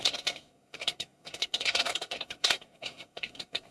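Clear plastic bag holding a rubber wristband crinkling as it is handled: a run of quick crackles and rustles, with brief pauses about a second and a second in.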